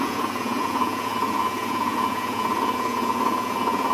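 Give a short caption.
Stand mixer motor running as it creams the cookie ingredients together.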